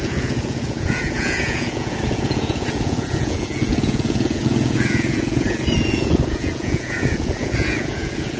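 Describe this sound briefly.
Crows cawing several times, in two or three short bouts, over a steady low rumble of outdoor background noise.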